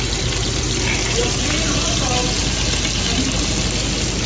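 Ćevapi (small minced-meat sausages) sizzling steadily as they fry in oil in a pan. The sizzle starts abruptly and stays even throughout.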